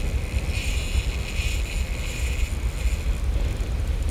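Wind buffeting the microphone, a steady low rumble, over a hiss of choppy water lapping around the boat.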